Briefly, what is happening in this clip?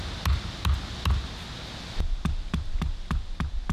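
Wooden stake being hammered into the ground.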